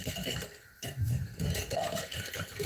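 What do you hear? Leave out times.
Wire whisk beating two raw eggs in a glass bowl: a fast run of clicks and scrapes of the wires against the glass.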